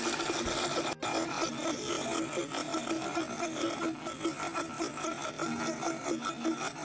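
Electric blender motor running steadily, its blades churning basil, nuts and olive oil into pesto, with a rough grinding rasp over the motor hum. It cuts out for an instant about half a second in, and after that the grinding gets rougher and a little quieter.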